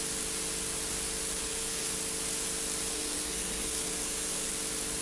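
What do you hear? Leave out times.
Steady hiss with a faint hum and a few steady tones beneath it. This is the noise of the recording itself, with no other sound.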